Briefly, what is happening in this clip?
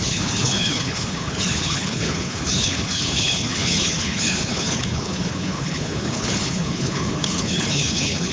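Outdoor ambience.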